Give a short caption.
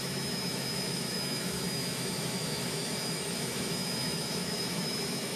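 Turbomeca gas-turbine engine running steadily on a ground-run stand: a loud, even turbine noise with steady high-pitched whines.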